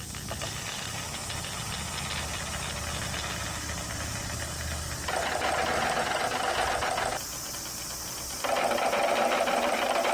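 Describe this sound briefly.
Many plastic balls rolling and rattling down a wooden HABA wavy marble slope and tumbling into a clear plastic toy car, over a steady high hiss.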